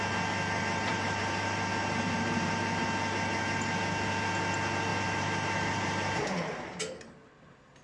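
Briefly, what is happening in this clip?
Small metal lathe running steadily with a motor whine while turning a small pin down to size.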